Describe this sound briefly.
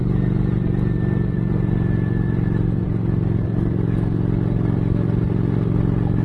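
Cruiser motorcycle engine running steadily at cruising speed, its pitch even with no revving, over a haze of road noise.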